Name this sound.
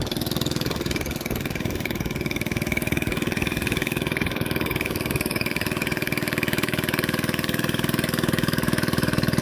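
hand tractor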